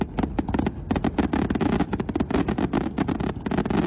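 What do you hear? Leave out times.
Aerial fireworks display: a few separate shell bursts.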